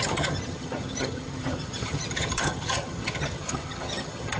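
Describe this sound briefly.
Irregular light clicks and taps from a sailboat's stainless turnbuckle on the lower shroud being turned by hand to tension the rig.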